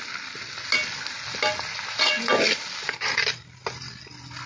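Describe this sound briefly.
Metal ladle stirring chopped tomatoes into onions frying in oil in a metal pot, with a light sizzle and several sharp metallic clinks as the ladle strikes the pot.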